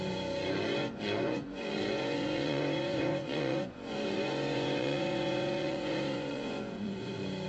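A four-wheel drive's engine revving under load as it drives through soft beach sand. The engine note rises and falls, dipping briefly about a second in, again a moment later, and once more around three and a half seconds in.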